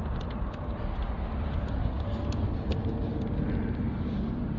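Steady low rumble of road traffic, with a few light clicks as the just-landed fish is handled.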